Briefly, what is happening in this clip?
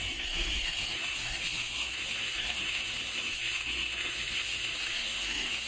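Steam locomotive and its train running past.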